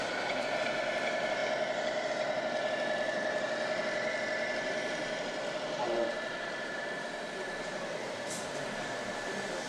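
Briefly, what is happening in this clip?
Radio-controlled scale model trucks driving close by.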